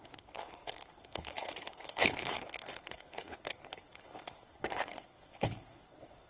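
Plastic zip-top bag of soft-plastic fishing worms crinkling in short crackly bursts as it is handled and opened and a worm is pulled out. A single thump comes about five and a half seconds in.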